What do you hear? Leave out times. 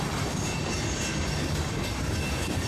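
Freight train tank cars rolling past over a grade crossing, steel wheels clacking over the rail joints and crossing with high-pitched wheel squeal.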